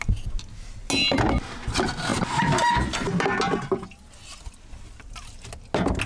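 Irregular clinks, clatter and wooden knocks of cooking gear being handled in small wooden cabinets: a kettle and jars taken out and a butane fuel canister picked up. Quieter for a moment past the middle, then louder rummaging near the end.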